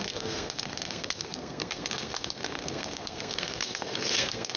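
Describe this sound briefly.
Wood campfire crackling, a steady stream of sharp, irregular snaps over a soft hiss.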